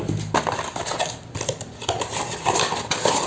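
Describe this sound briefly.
Paper instruction leaflets and a plastic packing bag being handled, rustling and crinkling in irregular short crackles.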